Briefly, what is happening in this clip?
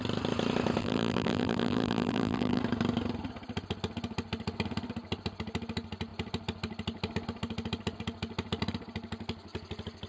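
Motorcycle engine exhausting through a new chrome silencer.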